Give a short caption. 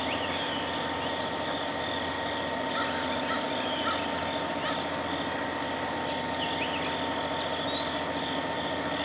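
Steady chorus of insects trilling, several shrill tones held at once, one pulsing evenly.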